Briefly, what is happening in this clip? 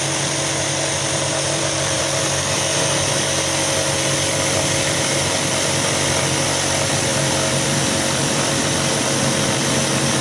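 Hitachi Koki CJ 90VST jigsaw running steadily as it saws through an MDF panel along a marked line.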